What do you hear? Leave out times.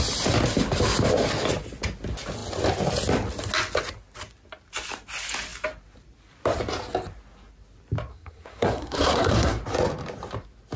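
Hollow plastic toy pieces clicking and knocking as they are lifted out of a cardboard box and set down by hand, with cardboard scraping and plastic wrap crinkling. The noises come in irregular bursts with brief pauses between.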